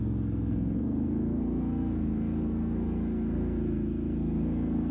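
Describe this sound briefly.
ATV V-twin engine with an aftermarket exhaust running under way.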